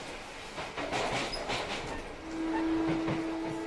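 Odakyu 1000 series electric train running, heard from aboard, with its wheels clicking over rail joints. From about halfway a steady tone with higher overtones joins in.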